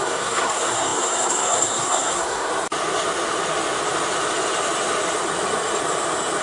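Steady mechanical whirring noise with a constant pitch, cut off for an instant a little before the middle.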